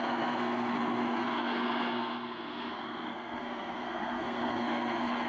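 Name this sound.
radio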